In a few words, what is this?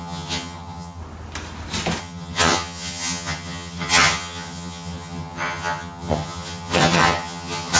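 packing tape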